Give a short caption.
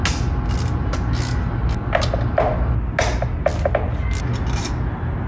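Hand tool working the E8 Torx bolts on a B58 engine's fuel rail: scattered small metallic clicks and ticks.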